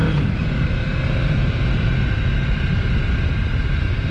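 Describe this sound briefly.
Kawasaki Ninja 650 parallel-twin engine running steadily.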